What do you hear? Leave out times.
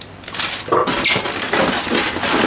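Plastic packaging film crinkling and rustling as it is handled.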